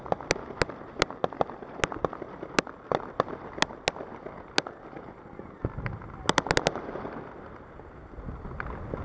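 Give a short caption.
Fireworks display.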